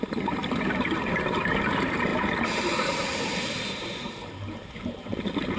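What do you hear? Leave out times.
Underwater sound of a scuba diver breathing through a regulator.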